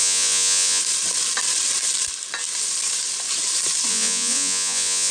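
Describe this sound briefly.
Diced garlic and red onion sizzling in oil in a stainless steel pot while being stirred with a spatula.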